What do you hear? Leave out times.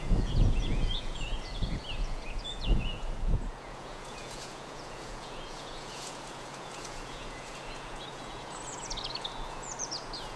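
Ponies grazing close by: uneven crunching and tearing of grass and bracken, with small birds singing.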